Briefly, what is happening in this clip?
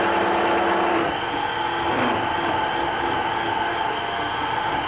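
Milling machine running, its gears whining steadily while the head with its boring tool is lowered.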